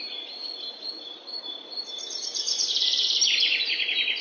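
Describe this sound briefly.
Birds chirping.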